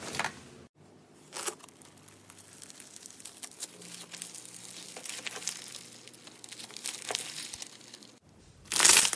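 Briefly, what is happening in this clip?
Hands squeezing and kneading slime.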